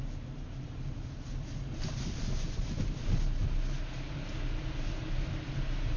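Road noise heard from inside a moving car on a wet road: a steady low rumble from the tyres and engine, with a swell of tyre hiss about one and a half seconds in as traffic passes.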